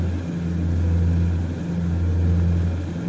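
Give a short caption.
Cabin drone of a four-engine turboprop airliner, an Ilyushin Il-18, in cruise.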